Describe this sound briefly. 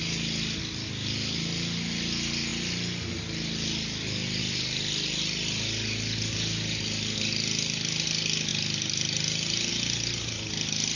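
An engine running steadily, its pitch shifting up and down now and then, with a steady hiss above it.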